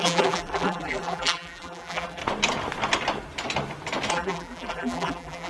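Steel rolling scaffold clanking and rattling in irregular knocks as it is pushed along on its casters and then climbed.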